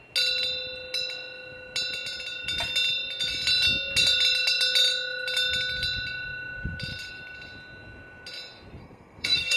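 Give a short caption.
Korean wind bell (pungyeong) swung by strong gusts, its clapper striking over and over so the metal rings in a continuous, layered tone.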